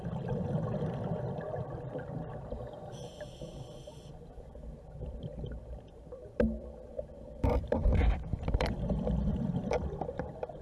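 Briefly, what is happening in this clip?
A scuba diver breathing through a regulator, heard through an underwater camera housing.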